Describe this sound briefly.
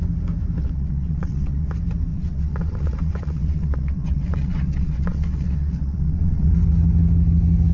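Truck engine running at low speed, heard from inside the cab, with scattered knocks and rattles as it bumps over a rough dirt road.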